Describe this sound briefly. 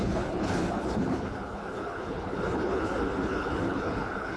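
Electric regional train of the Rhaetian Railway getting under way: a motor whine rising steadily in pitch over the wheel rumble as it gathers speed.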